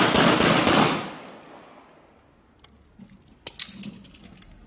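A rapid string of about four handgun shots in the first second, each ringing out with a long echo that fades over the next second. A couple of sharp clicks follow near the end.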